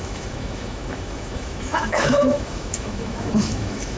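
A hushed auditorium with faint room tone, broken about two seconds in by a single short cough from the audience.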